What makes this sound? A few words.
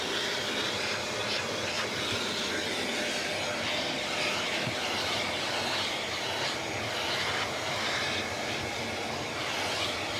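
vacuum cleaner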